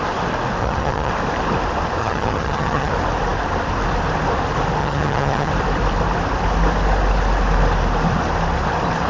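Fast-flowing river current rushing steadily.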